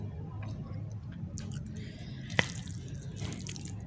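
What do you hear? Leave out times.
Fingers mixing moist rice with curry on a steel plate: faint soft squishing and small ticks.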